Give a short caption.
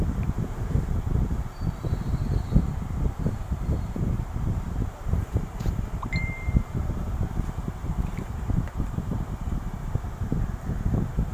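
Rough, uneven low rumbling noise throughout, with a few faint, brief high ringing tones now and then.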